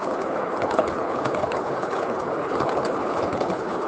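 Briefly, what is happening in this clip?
O gauge model train boxcars rolling past on three-rail track: a steady rumble of metal wheels on rails with many small ticking clicks.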